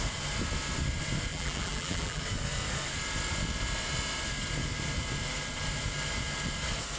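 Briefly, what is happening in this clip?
Steady din of metalworking machinery running in a spoon factory: a constant low rumble with a steady high whine over it.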